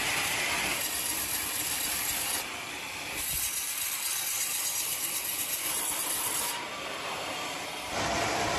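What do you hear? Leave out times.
Homemade band sawmill sawing old coconut logs, heard as a string of short clips.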